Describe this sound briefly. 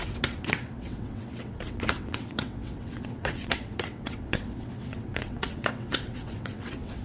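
Tarot deck being shuffled by hand: a long run of quick, irregular card clicks and flicks, over a steady low hum.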